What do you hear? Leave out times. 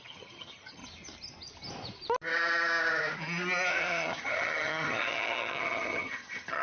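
A run of separate animal calls.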